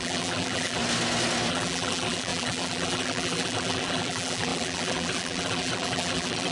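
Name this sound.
machine hum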